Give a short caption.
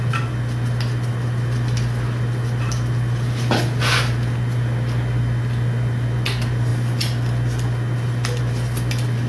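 Light metallic clicks and clinks of stainless steel hard lines and their AN fittings being handled and loosely fitted into an aluminium centre block.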